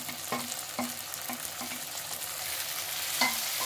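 Chopped onion, tomato and ginger sizzling in hot oil in a kadhai, with utensils being stirred and knocking against the pan a few times. The loudest knock comes near the end.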